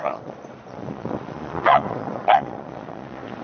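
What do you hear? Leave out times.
Finnish Spitz barking in a series. Some barks are drawn out and waver in pitch, and others are short and sharp.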